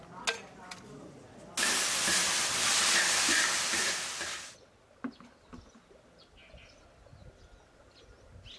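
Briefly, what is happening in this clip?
Water ladled from a bucket and poured over garden plants.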